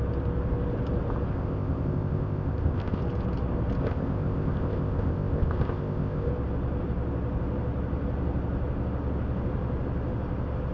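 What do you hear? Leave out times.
Steady drone of a semi truck cruising at highway speed, heard from inside the cab: diesel engine hum with a few held tones over road noise. One brief knock comes late on.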